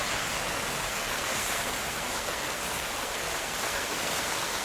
白沙灣 Sanzhi Dist., New Taipei City - The sound of the waves